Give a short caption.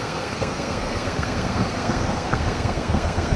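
Steady rush of flowing river water.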